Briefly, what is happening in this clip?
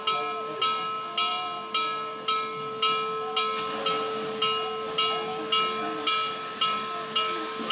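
Steam locomotive No. 734, a 2-8-0 Consolidation, standing under steam on a turntable. It hisses steadily.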